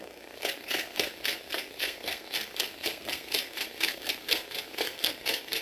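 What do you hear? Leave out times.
Motorized Lego Technic robot clattering as it moves over a wooden floor.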